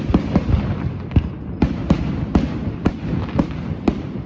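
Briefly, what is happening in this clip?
Aerial firework shells bursting in a rapid string of sharp bangs over a continuous rumble.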